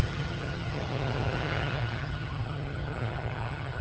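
Jet airliner engines rumbling steadily, with a faint thin whine above the roar.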